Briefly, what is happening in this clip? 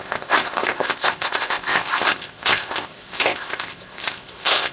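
Foil trading-card booster pack wrappers crinkling in the hands as packs are torn open, with irregular sharp crackles between quieter stretches.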